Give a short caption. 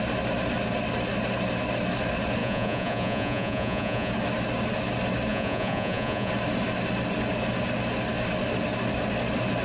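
Doughnut holes deep-frying in hot oil in a stainless steel saucepan, a steady sizzle under a steady mechanical hum.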